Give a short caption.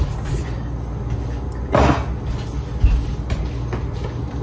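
Glass food jars clinking and knocking against each other and against the cabinet shelf and counter as they are taken down and set out, in irregular clinks and knocks, a few ringing briefly.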